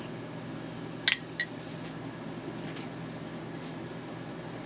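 A spoon and a ceramic ramekin clink twice in quick succession about a second in, over the steady hum of the RV's air conditioner.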